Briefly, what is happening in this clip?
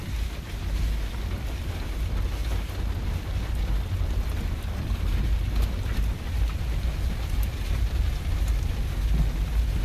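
Steady low road rumble and wind buffeting inside a moving car's cabin as it drives a dirt road.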